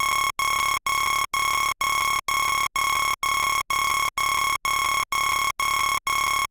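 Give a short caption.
Alarm clock alarm sounding.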